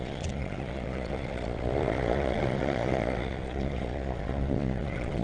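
Steady low hum of the fishing boat's engine running, under wind and the wash of the sea.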